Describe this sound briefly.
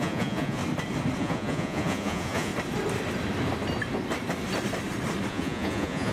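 Freight train's boxcars and tank cars rolling past at close range: a steady rumble of steel wheels on the rails, with a continual clatter of clicks from the wheels.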